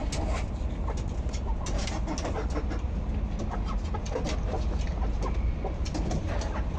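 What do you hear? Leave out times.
Chickens clucking in short, low calls as they settle on the roost, with scattered short rustles and clicks throughout and a steady low rumble underneath.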